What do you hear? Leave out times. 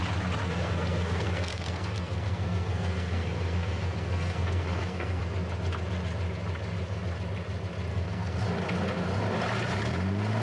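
Toyota 80 Series Landcruiser's engine pulling through a mud bog, running steadily.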